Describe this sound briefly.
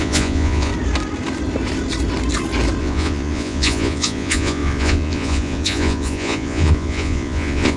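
Shaved ice and refrozen freezer frost crunching in irregular, sharp crunches over a steady low hum.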